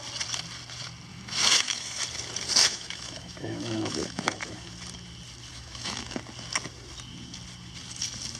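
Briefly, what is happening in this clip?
Digging a target out of grassy soil strewn with dry oak leaves: repeated short crunching and scraping of dirt, grass roots and dry leaves, in irregular bursts.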